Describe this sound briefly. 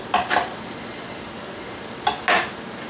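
Kitchen knife knocking on a wooden cutting board: seven short, sharp clacks.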